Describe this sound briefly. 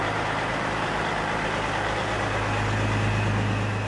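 Diesel semi truck pulling a grain trailer slowly into the shop, its engine running at a low steady drone.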